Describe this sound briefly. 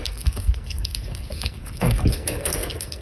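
Sugar glider chewing on sugarcane: faint, irregular small clicks and crunches.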